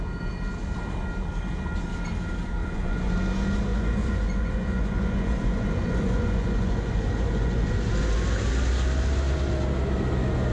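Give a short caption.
A freight train rolling slowly over a road crossing, its wheels rumbling and clattering.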